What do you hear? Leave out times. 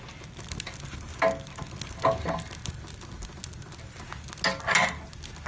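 Wood logs burning in a fireplace, crackling with sharp pops at irregular intervals, some single and some in quick clusters, over a faint steady hiss.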